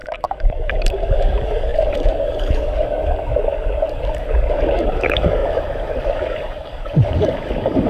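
Swimming-pool water heard from a submerged camera: a steady muffled rushing with gurgles and small clicks, and louder bubbling near the end as breath is blown out underwater.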